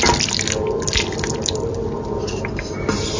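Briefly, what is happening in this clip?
Wooden slotted spatula gently stirring cooked green beans in a stainless steel pressure cooker pot.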